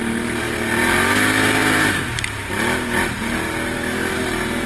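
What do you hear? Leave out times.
Can-Am Outlander ATV's V-twin engine running under load as the quad is ridden over rough dirt, its revs rising and falling several times with the throttle.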